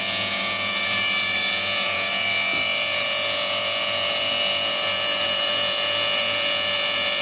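Oil-filling pump running steadily, a hum with a regular pulse underneath, drawing new engine oil out of a jerrycan through a hose into the engine.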